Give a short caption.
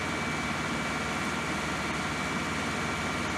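A crane truck's Caterpillar 3208 V8 diesel running steadily while the crane is worked, with a steady whine over the engine.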